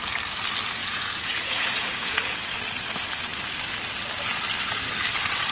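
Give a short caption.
Hot oil sizzling steadily around a whole flour-dredged cabrilla just lowered in to deep-fry.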